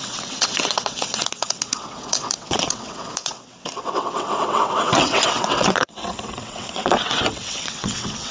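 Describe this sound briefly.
A plastic-and-card blister pack of J-B Weld epoxy being worked open by gloved hands: irregular crinkling, crackling and tearing of the packaging with scattered clicks.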